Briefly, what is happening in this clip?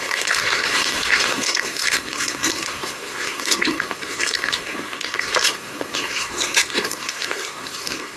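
A sheet of paper rustling and crinkling as hands handle and fold it around matchsticks, with many small irregular crackles and clicks.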